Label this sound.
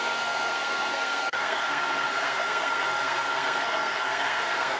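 hair dryer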